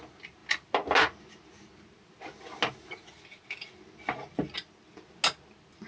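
Small steel open-ended spanner clicking and clinking against steel nuts, bolts and washers as the nuts are tightened, with the spanner at times pulled against magnets. It makes scattered sharp metal clicks at irregular intervals, the loudest two near the start and about half a second in.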